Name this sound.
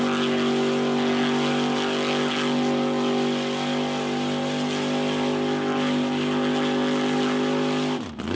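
truck engine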